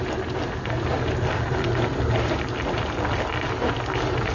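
Flat-bean and dried-fish curry simmering in a pan, bubbling steadily with small faint pops.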